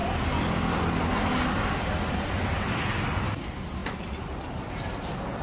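Street traffic noise: a motor vehicle running nearby with a steady low hum, and a hiss that drops off abruptly about three seconds in.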